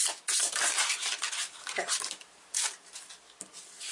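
Oracle cards being handled and drawn from a deck: a run of quick, crisp papery slides and flicks of card stock, densest in the first second or so, then a few sparser ones.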